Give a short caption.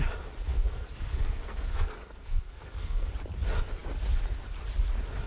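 Wind buffeting the microphone in a low, uneven rumble, with the rustle of someone walking through dry grass.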